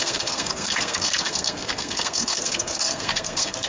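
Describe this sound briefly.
Spoon tossing crispy fried noodles and shredded cabbage coated in sauce in a bowl: a dense, uneven run of light crunchy rustles and clicks as the dry noodles rub together and knock against the spoon and bowl.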